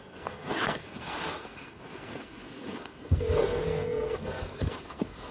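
Cell phone call on hold while being transferred to another line: a sharp click about half a second in, light rustling, then a single steady telephone tone lasting about a second, three seconds in.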